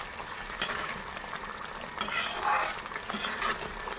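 Kofta curry gravy simmering and sizzling in a metal pan while a steel ladle stirs it, a steady hiss with a few clicks and scrapes of the ladle against the pan.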